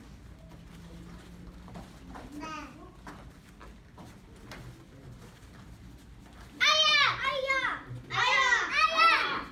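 Young children's kihap shouts ('Aya!'). After a quiet stretch, two runs of sharp, high-pitched yells come about seven and eight and a half seconds in.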